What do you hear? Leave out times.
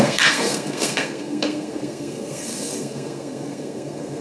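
Kitchenware tapping and clinking against a ceramic bowl.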